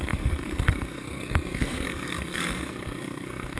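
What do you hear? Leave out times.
Suzuki LTR 450 race quad's single-cylinder four-stroke engine revving up and down under hard riding on a dirt flat track, heard from the machine with wind on the microphone.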